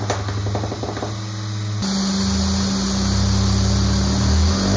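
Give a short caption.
Proton X50's 1.5-litre turbocharged three-cylinder engine revved repeatedly through its quad-tip exhaust, rising and falling in several blips.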